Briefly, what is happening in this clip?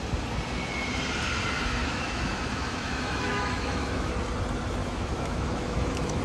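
Steady road-traffic noise at a curbside, with a heavy low rumble.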